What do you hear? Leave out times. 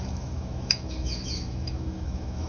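Small brass petrol-lamp valve parts being handled: scattered light metallic clicks and ticks over a steady low hum.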